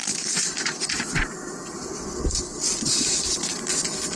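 Glossy magazine pages being handled and turned: sharp paper crackles and rustling, with a thump about two and a half seconds in as a page is laid over.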